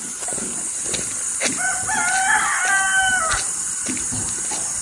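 A rooster crowing once, a single crow of nearly two seconds starting about one and a half seconds in.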